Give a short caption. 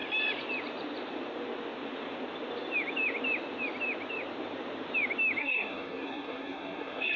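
Small songbirds chirping in woodland.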